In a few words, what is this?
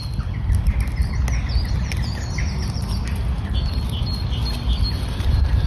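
birds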